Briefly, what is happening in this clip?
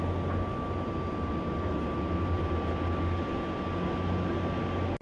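Steady low drone of a boat's diesel engine over a broad hiss.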